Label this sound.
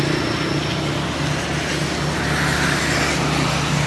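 engine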